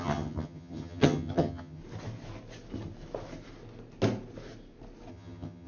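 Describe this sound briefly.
Cardboard shipping box being handled and unpacked.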